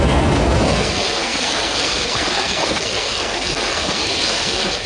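Creek water rushing over shallow riffles, a steady hiss. It is louder and deeper for about the first second, then settles.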